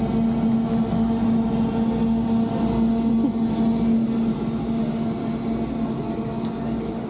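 Steady hum of a refrigerated display case's fans and compressor, holding one constant low tone. It stops near the end.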